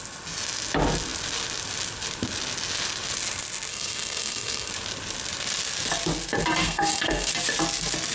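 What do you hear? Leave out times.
Shallots, garlic and ginger sautéing in a little oil in a steel pan, sizzling while they are stirred, with many scrapes and clicks of the stirring utensil against the metal.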